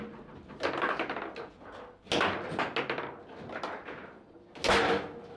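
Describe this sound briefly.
Foosball table rods being slid and worked, the players clacking against the table with rattling in between; three sharp knocks.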